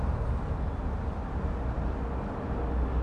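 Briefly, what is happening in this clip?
Low, steady rumble under a wash of noise.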